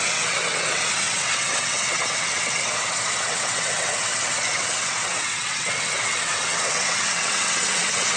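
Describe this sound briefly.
JellyFish handheld high-velocity pet dryer running steadily with its wider nozzle fitted, a continuous rush of air blown into a dog's coat.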